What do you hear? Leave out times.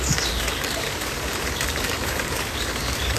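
Steady rain falling on the clear corrugated roof panels of a garden cat enclosure, with a few short bird chirps now and then.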